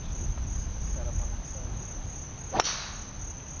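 Golf tee shot: a single sharp crack of the club head striking the ball just under three seconds in, over a steady high-pitched drone of insects.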